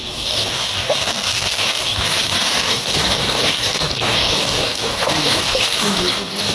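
Water sloshing and splashing as a person wades through shallow swamp water, with scattered sharp clicks and splashes.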